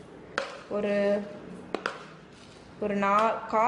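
Three short, sharp knocks on a small stainless steel saucepan as sugar is tipped in from a plastic container onto jam, the last two close together about one and a half seconds in.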